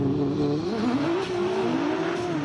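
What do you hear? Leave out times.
Two Nissan GT-Rs' twin-turbo V6 engines at full throttle in a drag-race launch, the engine note climbing in pitch and falling back at each upshift, several times over.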